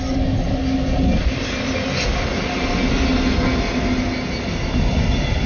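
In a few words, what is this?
freight train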